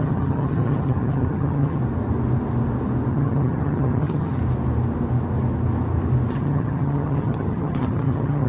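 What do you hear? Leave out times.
Steady low drone of running machinery, with a few faint clicks.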